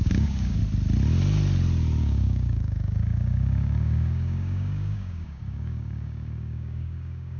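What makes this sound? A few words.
motorcycle engine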